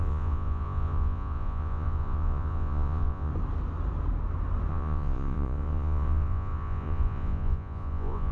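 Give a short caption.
Cabin sound of a 2008 VW Polo Sedan being driven in traffic: a steady engine and road drone whose pitch steps a few times as the car changes speed.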